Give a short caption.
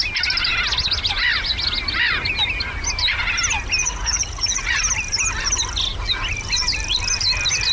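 A chorus of small birds chirping and twittering.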